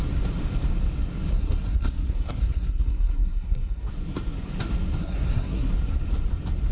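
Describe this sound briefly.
Steam-hauled passenger train heard from an open coach window: a steady rumble of the carriages running along the track, with frequent clicks of the wheels over rail joints.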